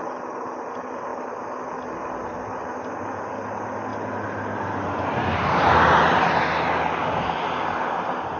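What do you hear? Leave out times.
Wind over the camera microphone and fat tyres rolling on asphalt as an electric fat-tyre bike rides along a road.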